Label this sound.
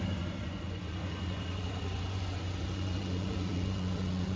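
car engine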